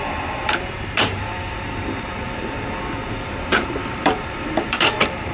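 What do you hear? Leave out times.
Sony SL-100 Betamax deck's tape transport running with a faint steady hum, broken by sharp mechanical clicks.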